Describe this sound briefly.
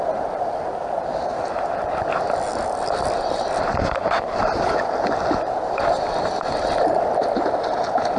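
River water flowing steadily over a shallow stony bed, with scattered clicks and knocks from handling near the microphone.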